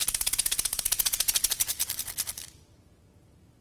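Taped plastic egg shaker shaken fast and evenly, a quick steady rattle of the filling against the shell for about two and a half seconds that then stops.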